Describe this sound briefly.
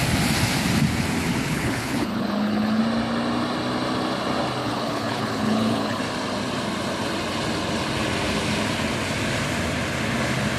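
Off-road 4x4 engines running and driving in several abruptly cut clips.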